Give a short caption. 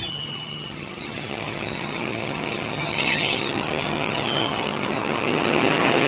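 Outdoor ambience.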